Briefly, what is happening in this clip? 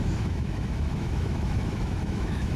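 A movie soundtrack played loud through a car audio system, its two Kicker CVR 10-inch subwoofers putting out a heavy, steady bass rumble that fills the cabin.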